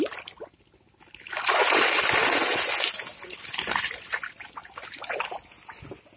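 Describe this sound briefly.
Cast net hauled up out of river water.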